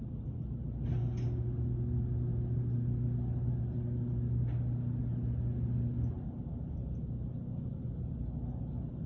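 Steady low machine hum. A louder, even low drone comes in about a second in and stops about six seconds in, with a faint click or two.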